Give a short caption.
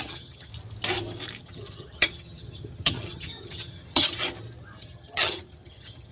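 A spatula stirring a thick tomato stew in a steel wok.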